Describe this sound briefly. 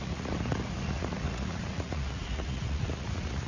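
Heavy rain falling steadily on trees, grass and a wet brick path, with many close drops ticking.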